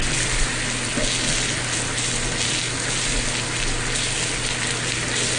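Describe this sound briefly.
Meat sizzling on the grill plate of an electric tabletop grill and hot pot: a steady frying hiss with small crackles, over a low steady hum.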